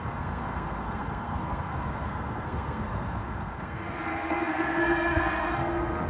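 A Metro-North commuter train sounds its horn once, a steady chord of several notes held for about two seconds, starting about four seconds in, over steady outdoor background noise.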